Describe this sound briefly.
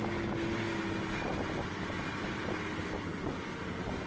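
Snowmobile engine running steadily at trail speed, heard from the rider's seat, with wind buffeting the microphone now and then.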